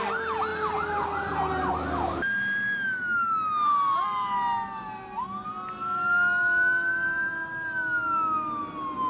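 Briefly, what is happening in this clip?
Fire engine sirens sounding loudly, first in a slow rising-and-falling wail.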